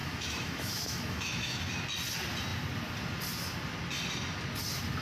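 Spatula scraping and stirring thick tomato sauce in a steel pot, in short strokes about once or twice a second, over a steady low rumble.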